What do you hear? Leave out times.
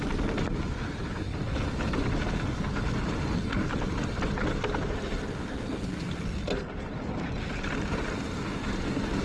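A mountain bike riding a dirt trail: a steady rush of wind on the microphone over tyre noise.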